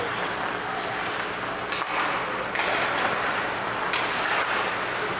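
Ice hockey play: skates scraping and carving on the ice, with a couple of sharp knocks from sticks or the puck over steady arena noise.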